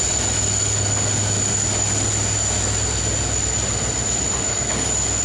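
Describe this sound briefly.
WDG4 diesel-electric locomotive pulling a passenger train away, its engine running with a deep steady drone under a steady high whine.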